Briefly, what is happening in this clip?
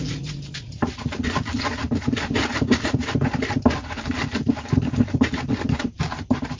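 Bare hand squeezing and mixing chopped chili, shallot and tomato in an earthenware mortar, with many small irregular rubbing and scraping sounds against the clay over a steady low hum.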